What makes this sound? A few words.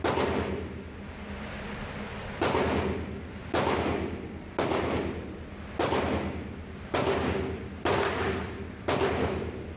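gunshots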